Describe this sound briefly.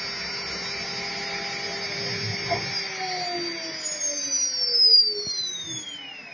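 CNC router's electric drilling spindle running with a steady whine and hiss.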